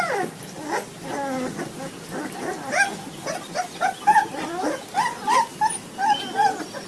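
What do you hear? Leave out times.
Young puppies whimpering and yipping: a string of short whines that glide up and down in pitch, one after another.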